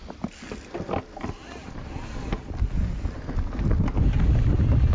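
Wind rushing over the camera microphone on a mountain bike, swelling about two and a half seconds in as the bike picks up speed down a dirt trail, with scattered clicks and rattles of the bike and tyres over leaves before it.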